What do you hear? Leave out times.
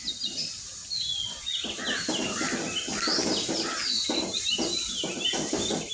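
Many small birds chirping and calling in rapid, overlapping notes.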